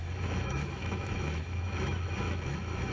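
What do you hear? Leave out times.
Racing quad's (ATV) engine running steadily under throttle through the off-road trail, heard close up from a camera mounted on the quad, with a couple of short knocks from the machine hitting bumps.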